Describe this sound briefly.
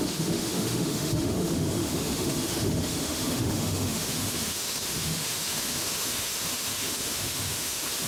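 Heavy thunderstorm rain pouring down in a steady hiss.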